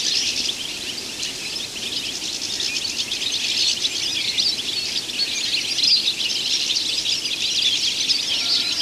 Lithuania, Kavoliai, birdie colony
little birds in the birch
7 October 2011